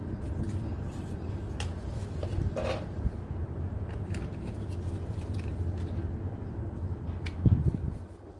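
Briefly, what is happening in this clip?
Handling of a table lamp's white plastic base, legs and power cord during assembly: scattered clicks and taps of plastic parts.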